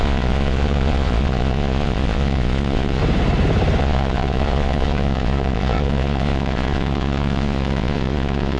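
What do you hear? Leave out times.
Firefighting helicopter hovering low over the water while it fills its underslung bucket; the rotor and engine run steadily.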